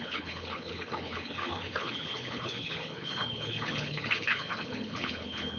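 Hand milking: jets of milk squirting in quick rhythmic streams into a steel bucket, each squeeze giving a short hissing spurt. A thin, high, whining tone sounds now and then over it.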